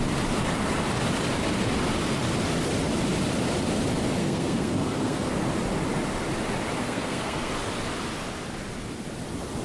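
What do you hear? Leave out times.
Ocean surf washing steadily, with wind on the microphone.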